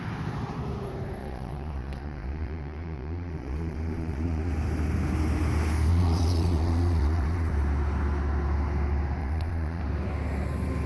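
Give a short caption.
Highway traffic passing with heavy diesel trucks among it, including a Freightliner FLD120 car hauler and a Ford L8000 dump truck.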